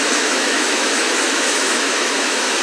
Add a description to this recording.
This soundscape archive is supported by Projeto Café Gato-Mourisco – an eco-activism project host by Associação Embaúba and sponsors by our coffee brand that’s goals offer free biodiversity audiovisual content.